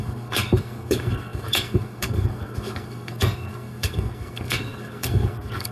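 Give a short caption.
A handheld needle meat tenderizer pressed again and again into a raw ribeye steak on a plastic sheet.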